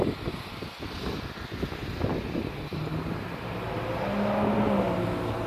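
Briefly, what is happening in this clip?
A motor vehicle's engine passing.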